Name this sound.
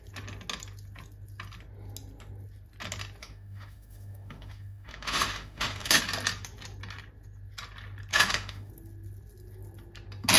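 pasta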